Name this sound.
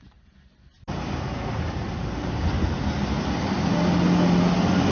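wheel loader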